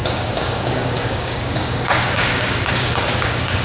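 A horse walking and halting on arena dirt: a series of light, irregular clicks from hooves and tack, the loudest about two seconds in, over a steady low hum.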